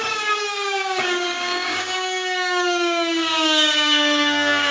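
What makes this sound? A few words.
router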